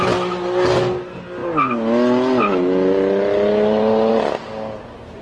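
BMW M4's twin-turbo straight-six through an Fi Exhaust valvetronic cat-back, accelerating hard and loud. The revs climb with sharp cracks about a half and one seconds in, the pitch drops twice as it shifts up, then climbs steadily again before falling away about four and a half seconds in. There is a brief moment of silence near the end.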